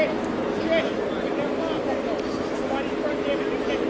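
A steady low hum made of several even tones, with faint distant voices over it.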